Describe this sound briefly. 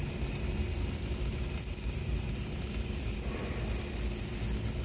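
Flux-cored arc welding in the vertical position, the arc sizzling steadily at a setting of about 24 volts and 200 amps.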